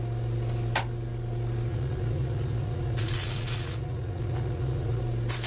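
MIG welder arc crackling on a car body's steel in two short bursts: one about a second long in the middle and a shorter one near the end. A steady electrical hum runs underneath.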